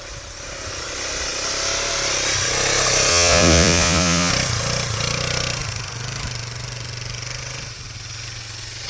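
1986 Honda Big Red 250 three-wheeler's single-cylinder four-stroke engine running as it is ridden through snow. It gets louder as it passes close by about three seconds in, then fades back to a steady hum.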